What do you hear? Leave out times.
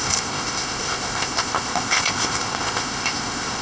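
Scattered light clicks and knocks of LED strip pieces in aluminium channels and plywood sign parts being handled and set down on a board, a few of them sharper.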